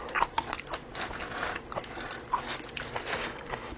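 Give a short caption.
Hands pulling apart a roasted rotisserie chicken on a foil-lined tray, heard up close as a busy run of crackles and small clicks.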